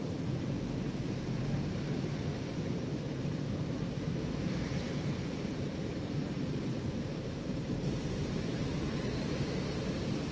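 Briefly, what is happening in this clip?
Steady low rumble and hiss inside a tram, heard through its rain-streaked windows, with traffic passing on the wet street outside.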